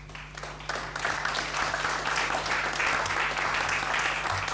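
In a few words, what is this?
applause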